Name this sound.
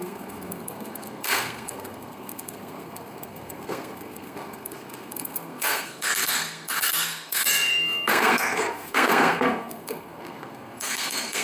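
power tool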